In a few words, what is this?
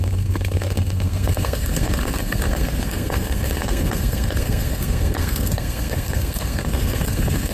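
rain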